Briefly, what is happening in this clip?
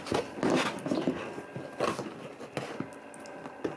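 A sheet of paper rustling and crinkling as it is handled and set up behind a small figurine.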